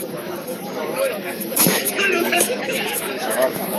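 Indistinct chatter of several players' voices, with one sharp thump a little before the middle.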